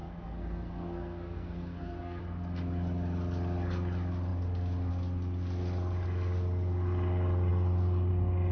neoscenes: morning work and tea
Reykjavik, Iceland